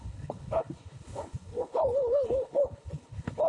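A dog barking a few times in short calls, with one longer wavering call about one and a half seconds in.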